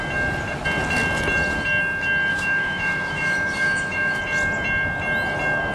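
Level crossing warning bells ringing: a loud steady tone with rapid, evenly repeating dings over it. Underneath is the low rumble of a departing V/Line VLocity diesel train and its wheels on the rails.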